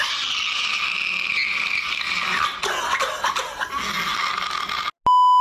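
A man wailing and sobbing loudly and hoarsely in a crying-meme clip, one long strained cry that cuts off abruptly. Near the end comes a steady high test-pattern beep tone, about a second long.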